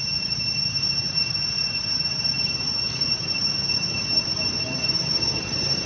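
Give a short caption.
Cicadas droning steadily at one high pitch, over a low steady rumble.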